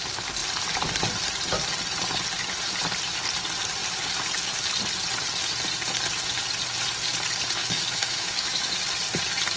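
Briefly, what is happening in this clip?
Ground-pork burger patties sizzling steadily in butter in a skillet, still cooking through.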